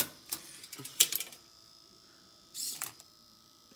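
Sharp clicks and knocks from a metal-framed marble sorter as marbles drop and roll through its rails and mechanism: a quick cluster over the first second and a half, another about three seconds in.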